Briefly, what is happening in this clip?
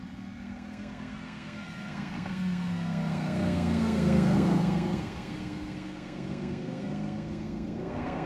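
2012 Ford Mustang Boss 302's 5.0-litre V8 accelerating past through its side-exit exhaust, opened up by removing the restrictor plates from the H-pipe.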